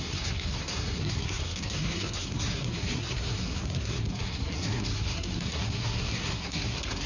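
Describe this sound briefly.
Rain pelting a car driving through a thunderstorm, heard from inside the cabin over a steady low rumble of road noise.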